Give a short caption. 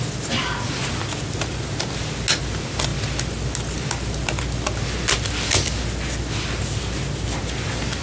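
Bowman Chrome baseball cards being flicked one at a time off a hand-held stack.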